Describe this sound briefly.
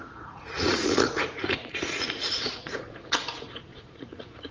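Close-up mouth sounds of biting into a block of raw tuna sashimi dipped in soy sauce and chewing it.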